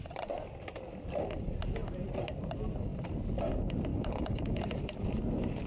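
Mountain bike rolling down a dirt singletrack, its tyres rumbling on the ground and the frame and parts clattering with sharp, irregular clicks over bumps. Wind noise on the microphone builds as it gathers speed.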